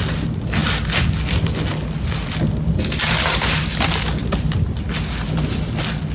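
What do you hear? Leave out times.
Plastic cling wrap crinkling and rustling in irregular bursts as raw steaks are rolled up in it.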